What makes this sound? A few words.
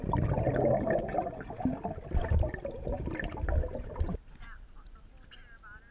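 water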